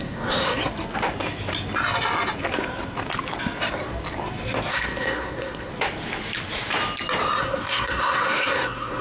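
Cutlery clinking and scraping on a plate in scattered light taps and short scrapes, with a sharper clatter near the end.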